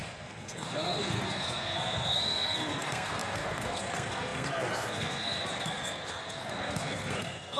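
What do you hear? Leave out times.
Volleyball rally in a big hall: ball contacts and sneaker squeaks on the court over a steady din of spectators and nearby games.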